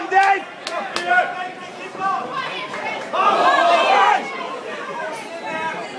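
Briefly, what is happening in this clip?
Boxing crowd shouting encouragement.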